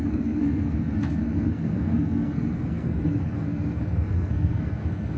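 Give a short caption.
Steady rumble of a moving passenger train heard from inside the coach, with a few faint clicks from the wheels and track.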